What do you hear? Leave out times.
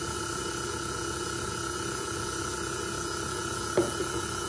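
KitchenAid stand mixer running at a steady speed, its wire whisk beating batter in the steel bowl: an even motor whine.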